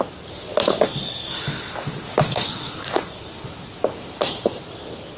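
A dozen or so irregular sharp knocks and clicks on a quiet background, the loudest about half a second in and again near the end.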